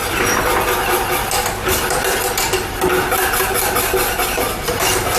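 Wire whisk beating pastry cream in a stainless steel saucepan, a quick, irregular run of metal ticks and scrapes against the pan as the custard is whisked over low heat to thicken.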